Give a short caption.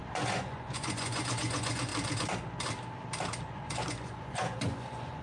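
Electric sewing machine stitching through layered fabric and clear vinyl in several short runs, stopping and starting. Sharp single clicks fall in the pauses between runs.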